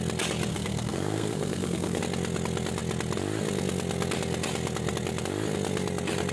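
Yamaha Mio Soulty scooter's single-cylinder engine running with an interrupter relay cutting the ignition, so the aftermarket exhaust backfires in a rapid, continuous string of pops. The engine pitch dips and picks up again about every two seconds.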